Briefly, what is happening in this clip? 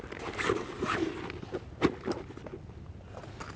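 Bushcraft kit being packed by hand into small nylon and canvas pouches: irregular rustling and scraping of the fabric, small metal items clinking together, and a pouch zip being worked.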